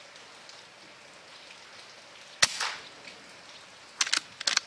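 Rain pattering steadily. About two and a half seconds in comes a single sharp crack from a .22 BSA Super 10 air rifle shot, with a short tail. A quick cluster of sharp clicks follows about a second and a half later.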